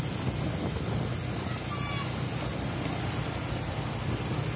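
Wind rushing over the microphone and road noise from a moving vehicle, with a steady low engine drone underneath.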